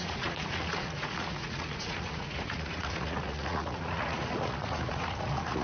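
Stopped freight train: a steady low rumble with irregular crackling and clicking over it.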